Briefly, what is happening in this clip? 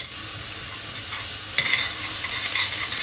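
Chopped garlic sizzling in a little hot oil in a stainless steel pot.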